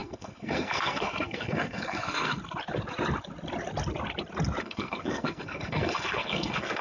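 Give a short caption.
Choppy water splashing and sloshing near the microphone in irregular slaps.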